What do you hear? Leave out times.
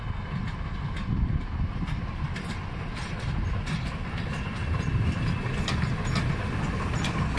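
BDŽ class 55 diesel-hydraulic shunting locomotive running light past at close range, its diesel engine rumbling steadily.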